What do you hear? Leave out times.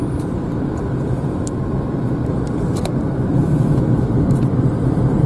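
Tyre and road rumble heard inside a Renault Zoe electric car as it gathers speed on a country road, a steady low rumble growing louder as the speed rises.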